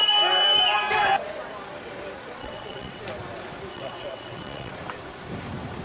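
A loud, steady high tone rings over a crowd of voices and cuts off abruptly about a second in. A quieter murmur of the crowd of protesters and police follows, with a few faint clicks.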